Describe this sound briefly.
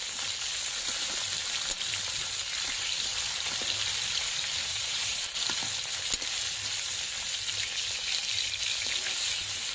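Rohu fish pieces frying in hot oil in an iron wok, a loud steady sizzle as they are turned with a spatula.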